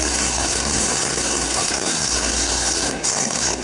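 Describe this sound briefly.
MIG welding arc burning continuously on sheet steel, a steady hiss, broken off for an instant a few times as the arc stops and restarts.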